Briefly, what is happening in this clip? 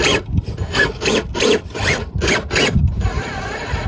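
RC rock crawler working over rock.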